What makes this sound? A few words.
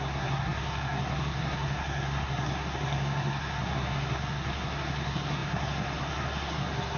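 dump truck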